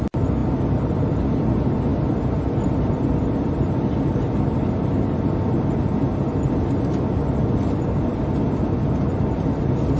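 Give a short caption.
Steady cabin noise of an airliner in flight.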